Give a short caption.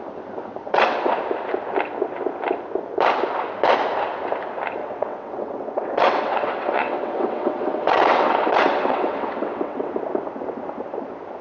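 Irregular barrage of bangs and pops from New Year's fireworks and celebratory gunfire: about fourteen louder reports, each with an echoing tail, over a constant patter of smaller crackles.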